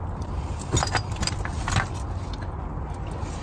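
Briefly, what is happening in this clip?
Metal clinking and scraping as the splined outer CV joint of a Volvo S60 front drive axle is worked by hand out of the wheel hub.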